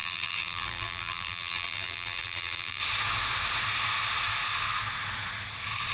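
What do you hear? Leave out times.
Wind rushing over the camera microphone during a parachute canopy descent.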